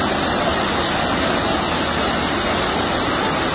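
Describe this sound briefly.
Loud, steady rush of a swollen river pouring over a concrete weir into churning whitewater.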